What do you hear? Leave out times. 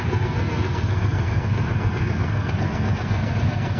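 Diesel freight locomotives running with a steady, loud low drone.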